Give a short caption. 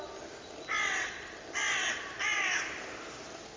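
A wolf pack howling in chorus.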